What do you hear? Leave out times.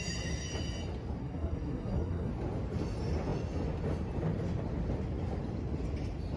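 Freight cars rolling across a steel girder railway bridge: a steady, heavy rumble of wheels on rail.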